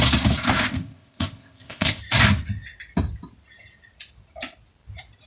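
A trim strip ripping away from an old shelf frame, then a few sharp clicks and small metallic ticks as staples are worked out with pliers.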